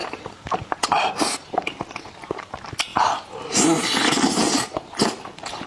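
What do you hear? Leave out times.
Close-miked eating of a piece of hot-pot meat dipped in sesame sauce: biting and wet, smacking chewing with many short clicks.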